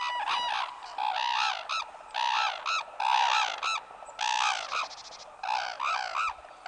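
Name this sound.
crane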